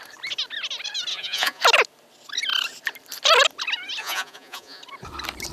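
Clicks and small knocks from fishing rods and a spinning reel being handled, mixed with several short, high, squeaky chirps that bend in pitch. The loudest chirps come about two and three and a half seconds in.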